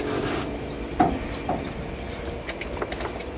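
Almost quiet: a faint low hum with a few soft, scattered clicks.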